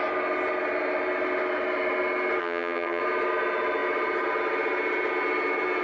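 Several Aristocraft G-scale model diesel locomotives running along the track, making a steady whirring hum of several tones with the rumble of wheels on rail.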